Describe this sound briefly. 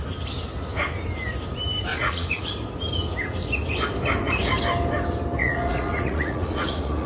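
Birds chirping with short, scattered calls over steady outdoor background noise.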